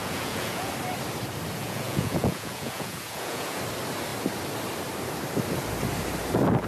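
Hurricane wind and rain as a loud, steady rush, with a couple of stronger gusts buffeting the microphone.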